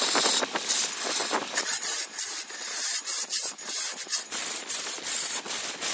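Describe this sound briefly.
Wood being worked on a spinning wood lathe, a cutting tool or abrasive against the turning wood, making a steady high scraping hiss. It is broken by many short dips throughout.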